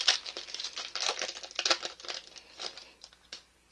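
Foil booster-pack wrapper crinkling and tearing as it is opened by hand, with a quick crackle of handling that stops about three seconds in.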